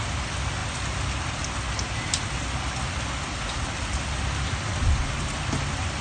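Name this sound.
rain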